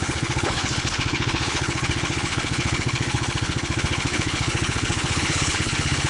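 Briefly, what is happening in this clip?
Snowmobile engine running steadily under way.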